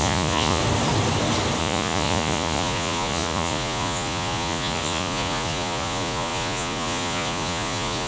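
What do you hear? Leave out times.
Steady rain pouring during a night thunderstorm, with scattered drops ticking close by.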